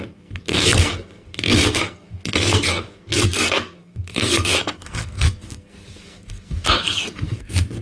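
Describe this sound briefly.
Kitchen knife chopping leek and cucumber on a cutting board.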